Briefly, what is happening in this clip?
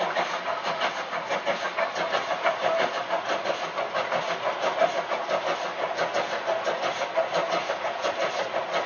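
Railway coaches running past close by.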